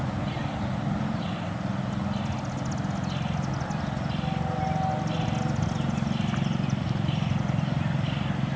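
Freight train of tank cars rolling away over jointed track, its wheels clacking about once a second over a low, steady rumble.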